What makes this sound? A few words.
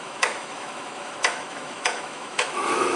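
fuel pump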